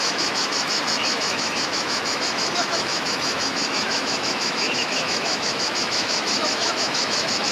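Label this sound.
insects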